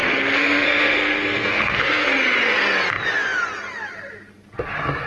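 Electric hand mixer with twin wire beaters whisking flour and milk into a pancake batter, running steadily. About three seconds in it is switched off and winds down with a falling whine.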